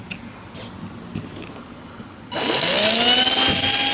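Small electric motors of a leftover model helicopter, driven by an L298N motor controller, starting up at power-on after a few faint clicks: a whirring buzz comes in suddenly about two and a half seconds in, with a whine that rises in pitch and settles into a steady tone.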